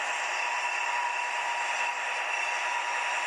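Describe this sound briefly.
Roco H0 model of a DB class 628 diesel railcar running slowly on track, its sound decoder playing a steady diesel running sound through the model's small speaker, thin with no deep bass, mixed with the model's own motor and wheel noise.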